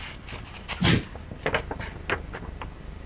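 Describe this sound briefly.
A picture book being handled.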